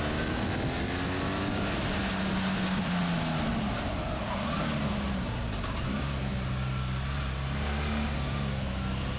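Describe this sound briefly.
BMW R 1300 GS boxer-twin engine heard from the rider's seat. The revs rise and fall again and again through a run of bends, over a steady rush of wind and road noise.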